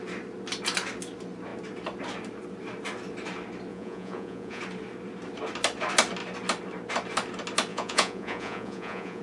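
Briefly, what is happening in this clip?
Small metal sewing-machine parts and hand tools clicking and clinking on a workbench as parts are handled and fitted to the underside of a Singer 127, with a few sharper knocks among them. A steady low hum runs underneath.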